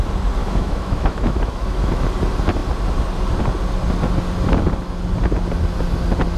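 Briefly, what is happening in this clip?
Race car engine pulling hard on track, heard from inside the car with wind noise and frequent knocks and rattles.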